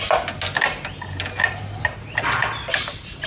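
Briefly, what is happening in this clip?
Compression tester's hose and metal fitting being handled and screwed into a spark plug hole: a few dull bumps.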